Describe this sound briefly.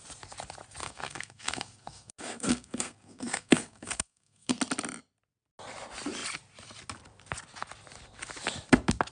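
Homemade paper blind bag being torn open and crinkled by hand: irregular rips and crackling rustles.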